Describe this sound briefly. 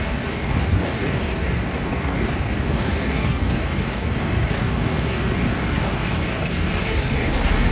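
City road traffic on wet streets: a steady noise of passing cars and buses.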